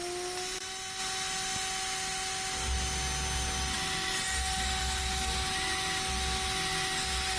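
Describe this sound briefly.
CNC router spindle spinning up with a rising whine.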